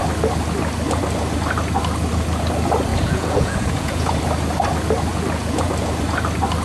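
Small waterfall of dark river water spilling over rock ledges: a steady rush with a low rumble and many small gurgles and splashes.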